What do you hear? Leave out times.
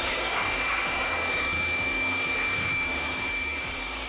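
Bosch GBL 620 electric air blower running at full speed: a steady rush of air with a constant high motor whine as it blows over a circuit board.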